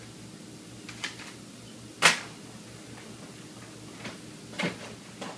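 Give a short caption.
A handful of sharp clicks and taps from a person handling a sheet of paper and objects on a table.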